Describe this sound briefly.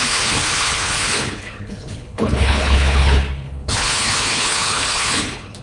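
Automatic twisted-brush handle insertion machine running through its cycle.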